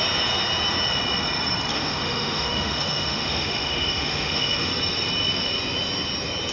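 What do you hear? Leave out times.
Twin turbofan engines of a two-seat Sukhoi Flanker fighter running as it taxis on the runway: a steady high-pitched whine over a low rumble.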